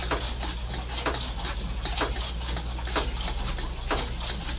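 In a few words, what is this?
clock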